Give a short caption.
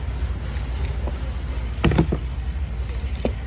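A shrink-wrapped multipack of plastic sunscreen spray bottles handled and set down on a platform shopping cart.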